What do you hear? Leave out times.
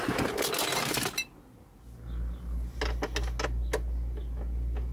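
Plastic glove box of a Hyundai Santa Fe being opened and taken out: scattered sharp plastic clicks.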